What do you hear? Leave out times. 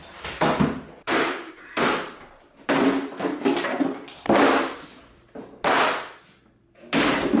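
Lightweight hollow-core white side tables being smashed: a rapid series of loud crashes and cracks as legs and tabletops are swung and slammed down.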